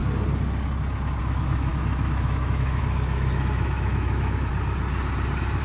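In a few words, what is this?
tractor engine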